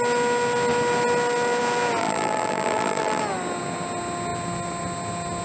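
Electric motor and propeller of a Bixler RC plane whining steadily in flight, the pitch dropping in two steps as the throttle comes back, then cutting off abruptly right at the end.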